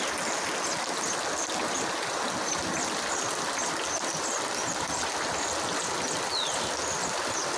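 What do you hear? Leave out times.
Floodwater rushing steadily, a continuous even wash of running water.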